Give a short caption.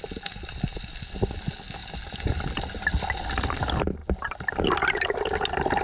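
Water gurgling and sloshing over an action camera's microphone during a spearfishing dive.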